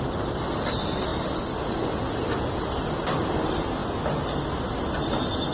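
Two short, high bird chirps about four seconds apart over a steady background hiss, with a couple of faint clicks.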